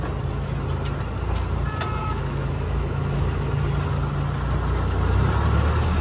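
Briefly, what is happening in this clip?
Combine harvester's diesel engine running steadily as it is driven along a road.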